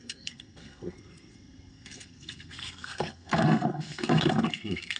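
Dried fish being pulled and torn off a split bamboo skewer by hand: small clicks, then brief tearing and rustling about three and a half seconds in, with a man's low voice over it.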